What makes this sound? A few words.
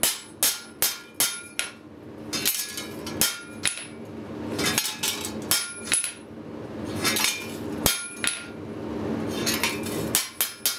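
hammer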